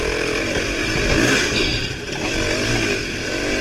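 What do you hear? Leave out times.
KTM dirt bike engine revving hard and easing off with the throttle as it is ridden down a wooded trail, its pitch rising and falling through the run.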